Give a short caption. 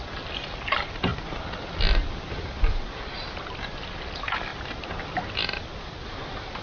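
Canoe paddle strokes.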